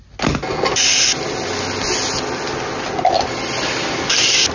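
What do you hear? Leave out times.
Kitchen cooking sounds: three short bursts of loud hissing with sharp starts and stops, with clicks and knocks between them.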